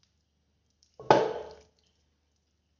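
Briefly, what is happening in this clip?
Wet squelches of a hand squeezing chicken drumsticks in a thick marinade in a stainless steel bowl.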